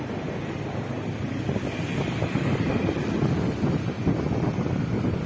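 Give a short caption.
Wind buffeting the microphone of a moving motor scooter: an uneven rush that swells and dips, with the scooter's running and street traffic underneath.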